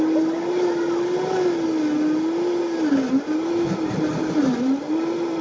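Countertop blender running at full power, churning ice and liquid for a smoothie. Its motor pitch wavers and dips several times as the blades bite into the ice.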